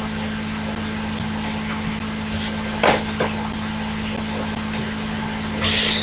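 A plastic set square handled on a drawing board: a sharp click about two and a half seconds in, then a brief scrape as it slides across the paper, ending in a knock as it is set down. A steady low hum runs underneath.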